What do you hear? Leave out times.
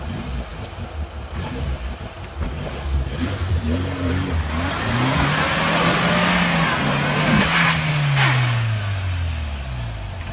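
UAZ 469 4x4's engine revving up and down under heavy load as it churns through deep mud.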